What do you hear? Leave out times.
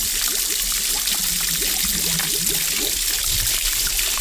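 Small mountain spring trickling: a thin stream of water pouring steadily down a rock face onto stones.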